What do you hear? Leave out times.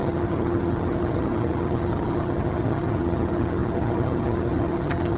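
Loud kitchen exhaust fan running: rushing air over a steady motor hum.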